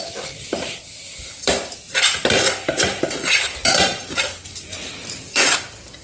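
Metal spoon scraping roasted khoya out of a metal kadhai onto a steel plate: a run of short scrapes and clinks of metal on metal, about ten strokes, the sharpest one a little before the end.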